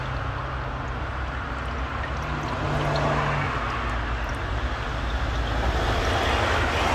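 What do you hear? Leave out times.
Small paludarium stream trickling over rock and moss.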